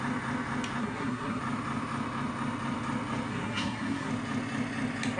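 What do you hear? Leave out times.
RC truck sound module playing a truck diesel idling steadily through the model's speaker.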